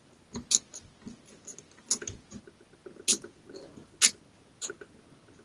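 A handful of faint, irregular metallic clicks from a lock pick lifting and setting the custom pins of a pin-tumbler challenge lock under tension, the loudest two about three and four seconds in.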